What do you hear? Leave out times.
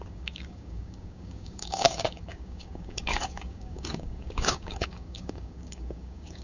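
Close-miked crunching and chewing of whole pickled gherkins: irregular crisp crunches from bites and chews into the firm, brined flesh, over a steady low hum.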